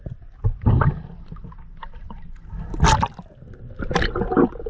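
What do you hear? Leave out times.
Seawater sloshing and splashing against a camera held at the surface while snorkeling, with irregular sharp splashes as it dips in and out of the water.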